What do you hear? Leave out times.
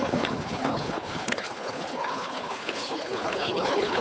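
General hubbub of a crowd, many people talking at once, with a few scattered clicks and knocks.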